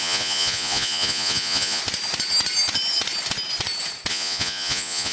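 Rapid gunfire, several shots a second, with steel plate targets ringing as they are hit. It cuts off abruptly near the end.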